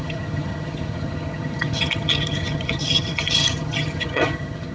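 Small metal clicks and clinks from handling the canteen's loose stopper and its chain, with one sharp click about four seconds in, over a steady low hum.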